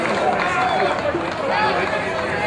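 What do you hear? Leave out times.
Rugby players and onlookers shouting and calling over one another around a ruck, several voices at once.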